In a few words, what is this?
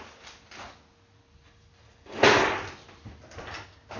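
tiling work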